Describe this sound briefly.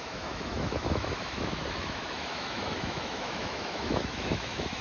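Rough sea surf breaking and washing on rocks at the foot of sea cliffs, a continuous rushing noise.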